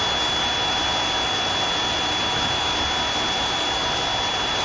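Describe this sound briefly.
Steady, even hiss with a faint constant high-pitched whine running through it; no bird calls stand out.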